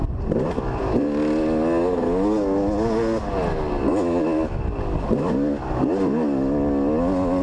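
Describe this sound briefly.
Dirt bike engine heard from the rider's helmet, revving up and dropping back again and again as the throttle is worked along a twisting, rutted woods trail.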